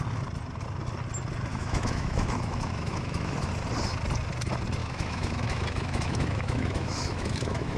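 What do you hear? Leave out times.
Dirt bike engine running steadily at low revs.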